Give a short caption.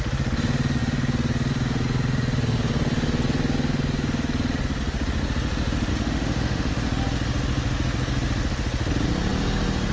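Enduro motorcycle engine run at low speed over rocks.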